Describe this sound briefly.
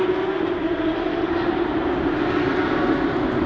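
Porsche Cup race cars' flat-six engines at racing speed, the pitch rising and falling as they accelerate and change gear.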